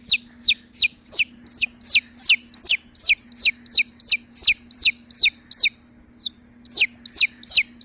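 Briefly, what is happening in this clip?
Chick peeping.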